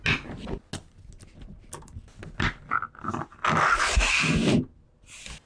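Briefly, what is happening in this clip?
Small magnetic balls clicking and snapping together as they are handled and arranged into rows, a string of sharp separate clicks.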